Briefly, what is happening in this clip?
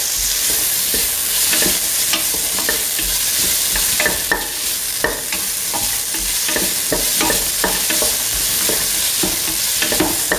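Chopped tomatoes, onions and shallots sizzling in oil in a steel pan while they are stirred. The utensil scrapes and clicks sharply and irregularly against the pan over a steady frying hiss.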